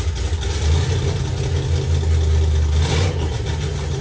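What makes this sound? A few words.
truck engine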